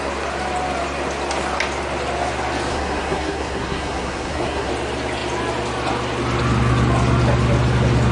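Aquarium water pump running with a steady low hum and water bubbling and splashing; the hum gets louder about six seconds in. A short click comes near one and a half seconds in.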